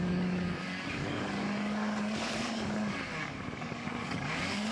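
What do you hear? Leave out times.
Fiat Cinquecento rally car's engine at stage pace, heard from inside the cabin. The revs climb and fall again and again through gear changes and lifts, over steady road and tyre noise.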